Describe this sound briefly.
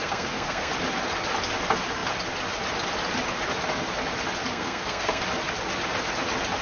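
Steady rain falling, with a constant hiss and many separate drops ticking, in a binaural recording.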